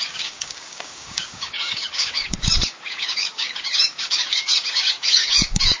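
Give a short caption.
Cactus parakeets (Eupsittula cactorum) squawking in dense runs of harsh, rapid calls.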